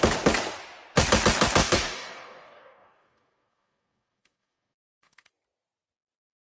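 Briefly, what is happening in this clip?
Brownells BRN-4 short-stroke-piston rifle, fitted with a SureFire three-prong WarComp muzzle device, fired in three rapid strings of about four, three and six shots. Each string dies away in an echo.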